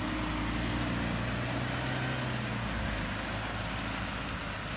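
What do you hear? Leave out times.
Pickup truck engines working under load while one truck tows another through deep mud on a recovery strap.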